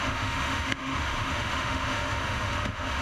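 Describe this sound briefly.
Motorcycle engine running at a steady cruising speed with wind rushing over the bike-mounted microphone.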